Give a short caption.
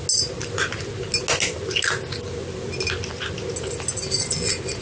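A cat eating from a bowl: faint, irregular chewing with scattered clicks and short crunches, a few of them louder.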